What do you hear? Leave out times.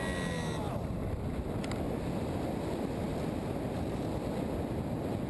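Camera-on-board sound of an F5J electric RC glider.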